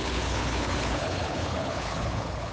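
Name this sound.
road traffic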